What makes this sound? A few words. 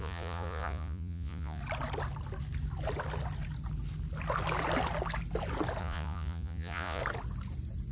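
water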